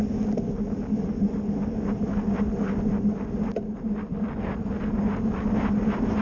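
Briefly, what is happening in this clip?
Wind rushing over the microphone of a camera on a road bike ridden at speed, over a steady low hum.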